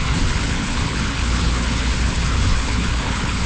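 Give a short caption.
Cabin noise of a Solaris city bus driving in heavy rain: engine running and tyres hissing on the wet road, with rain on the bus.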